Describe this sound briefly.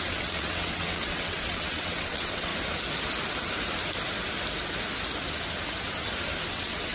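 Heavy downpour: a steady hiss of rain falling on the street and cars.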